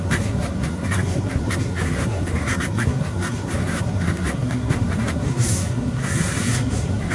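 Sharpie felt-tip marker writing numbers: faint, quick pen strokes, with a longer drawn stroke about six seconds in.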